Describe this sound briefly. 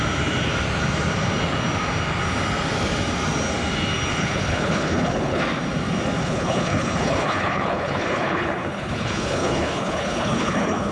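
Twin Pratt & Whitney JT12 turbojets of a Sabreliner 40 running at taxi power: a steady high jet whine over a rumble.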